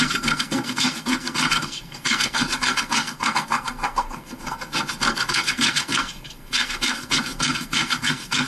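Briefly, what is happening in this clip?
Wooden stylus scratching the black coating off a scratch-art sheet in quick short strokes.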